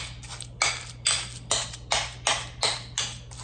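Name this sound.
spoon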